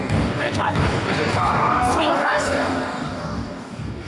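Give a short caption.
Volleyball rally in a large gym: the ball is struck several times.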